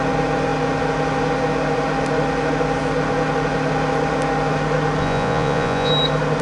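Repaired induction hob running with no pan on it: a steady hum of several even tones, with one short high beep from its control panel about six seconds in. It keeps running instead of flagging an error for the missing pan, which the repairer takes for pan detection that still does not work.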